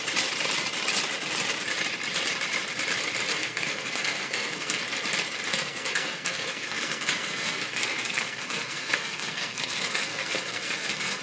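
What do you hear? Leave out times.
Shopping cart rattling continuously as it is pushed across the store floor, a fast, even clatter of its wheels and wire basket.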